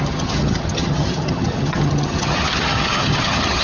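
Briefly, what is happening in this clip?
A series of sharp clicks and knocks.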